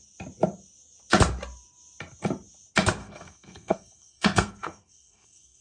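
Pneumatic brad nailer driving nails into a pine drawer box corner: several sharp clacks, some in quick pairs, between about one and four and a half seconds in, with lighter knocks of the boards being handled.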